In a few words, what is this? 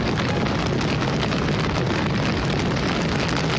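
horse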